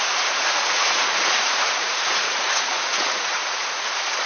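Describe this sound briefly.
Whitewater rapids rushing steadily, heard from a kayak in the current.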